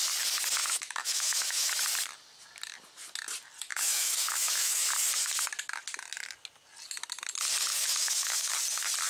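Aerosol spray can of guide coat hissing as it is misted over primed repair spots, in several bursts of about two seconds each with short pauses between.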